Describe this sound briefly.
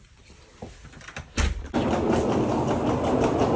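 A few faint clicks and a thump.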